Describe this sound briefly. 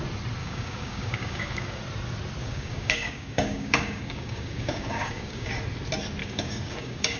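Sliced onions frying in oil in a kadhai with a steady sizzle, while a metal spatula stirs and scrapes the pan.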